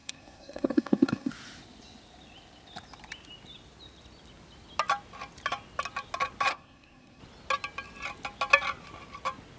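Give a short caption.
A run of sharp, ringing metallic clinks in quick clusters, like lightweight camp cookware and a utensil knocking together, after a brief rustle. Faint birdsong behind.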